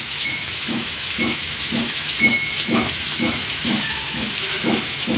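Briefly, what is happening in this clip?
Masala-marinated sand whiting (kilangan meen) shallow-frying in a little oil on a flat iron pan (tawa): a steady sizzling hiss with frequent small pops and crackles.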